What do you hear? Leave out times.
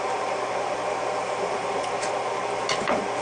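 Steady room hum with light handling of cotton candle wick.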